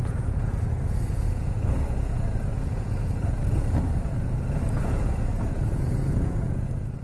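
BMW R1200RT boxer-twin motorcycle running at low speed among a group of motorcycles, with heavy wind rumble on the microphone. The sound fades out near the end.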